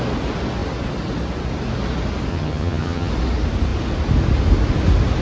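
Hurricane rain and wind: a steady, even rush of heavy rain with a fluctuating low rumble underneath.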